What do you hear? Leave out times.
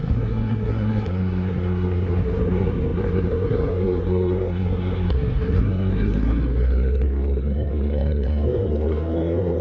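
Kawasaki ZX10R superbike's inline-four engine under way, heard over a hiss of wind and road noise.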